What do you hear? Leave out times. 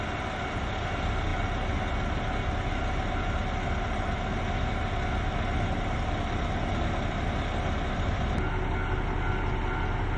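JR Hokkaido KiHa 261 series diesel limited express train running past at close range: diesel engines and steel wheels on the rails, with a steady squeal of wheels on track.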